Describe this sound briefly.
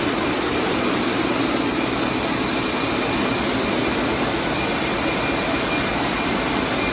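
Steady engine-room din of Wärtsilä 8L50DF dual-fuel ship engines and their machinery running, with a thin high whine held throughout.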